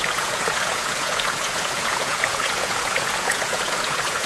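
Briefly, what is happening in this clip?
Small stream babbling over rocks: a steady rush of water with many small splashes and trickles.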